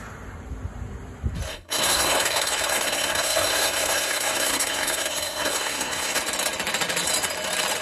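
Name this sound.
die grinder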